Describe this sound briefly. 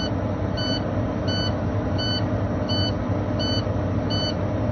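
Air-brake truck's diesel engine held at raised revs to build air pressure.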